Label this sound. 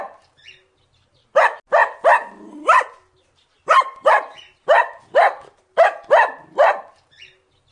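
dog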